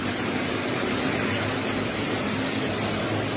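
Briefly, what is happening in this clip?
Steady outdoor rumble of city traffic and Metro rail noise.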